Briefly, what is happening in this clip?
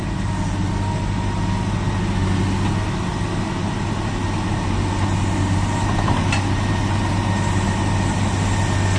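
Caterpillar 140M motor grader's six-cylinder diesel engine running steadily under load while it grades a rocky dirt road.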